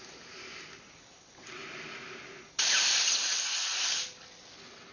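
Compressed air hissing out of a PCP airgun regulator test rig fed from an air cylinder, as the rig is bled down after the leak test. A softer hiss comes about one and a half seconds in, then a loud hiss lasts about a second and a half and cuts off sharply.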